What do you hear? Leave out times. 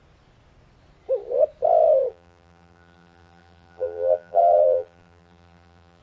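Spotted dove cooing.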